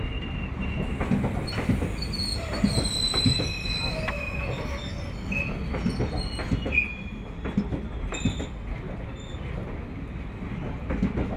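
Indian Railways sleeper-class passenger coaches rolling slowly past an arriving train, their wheels knocking over the rail joints. High-pitched wheel squeal comes and goes through the middle stretch and fades out about three quarters of the way in.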